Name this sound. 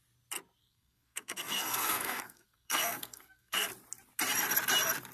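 RC car motor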